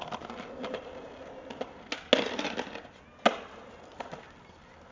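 Skateboard on concrete: two sharp clacks of the board, the first about two and a half seconds in and the loudest about three and a half seconds in, with smaller knocks and clicks between.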